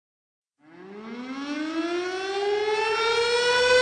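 Siren-like tone winding up: a single pitched tone starts about a second in, rises in pitch and grows louder, then levels off into a steady tone.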